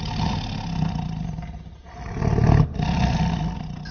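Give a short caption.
Lion roaring.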